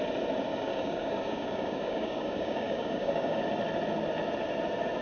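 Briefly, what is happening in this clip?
Steady underwater noise picked up by a submerged camera in its housing: an even hiss with a faint, constant hum of several steady tones and no distinct events.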